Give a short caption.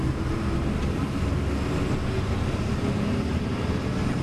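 Inside a Mercedes-Benz O-500M intercity bus on the move: the diesel engine running under road noise.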